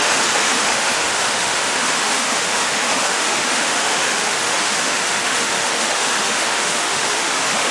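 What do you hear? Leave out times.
Shallow, fast river rushing over and around boulders in a rocky rapid.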